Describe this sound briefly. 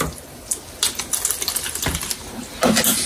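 Irregular light clicks and taps of kitchen containers being handled as vinegar is added to homemade jerk seasoning.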